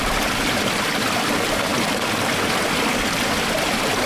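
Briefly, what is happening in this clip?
Small waterfall: many thin streams of water falling down a rock face and splashing into a foaming pool, a steady, even rush of splashing water.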